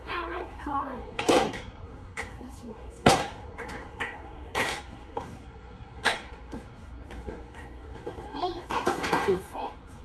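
Hollow plastic toy fruit clacking against a plastic pitcher and countertop in a string of sharp knocks, the loudest about three seconds in. A small child's voice is heard briefly near the start and again near the end.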